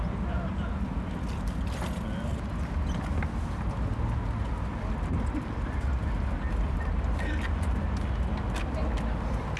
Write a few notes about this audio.
Beside the Imbiss, 2 men with 2 beers. The tiny place is dwarfed by the expanse of big streets, high concrete buildings, derelict multi-story blocks from the DDR and active construction sites. The men chat a little. A cyclist passes close by causing a metal strip on the pavement to crack loudly. A photo shoot with two young models (guys) gorging on pizza in front of a shocking pink paper backdrop is taking place. A perfectly slim assistant in a short yellow dress gazes at her phone. Totally surreal. Siren blaring ambulances speed by often. Trees are regimental in precise rows. The exact opposite of nature.